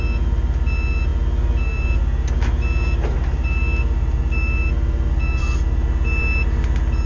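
Forklift backup alarm beeping steadily, about one and a half beeps a second, over the forklift's engine running: the forklift is reversing with its load.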